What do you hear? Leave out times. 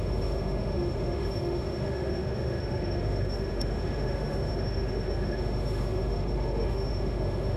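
Passenger train coaches rolling past on the adjacent track: a steady low rumble with a constant high-pitched tone over it.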